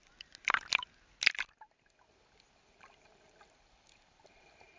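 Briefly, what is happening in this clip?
Underwater sound through a camera held below the surface.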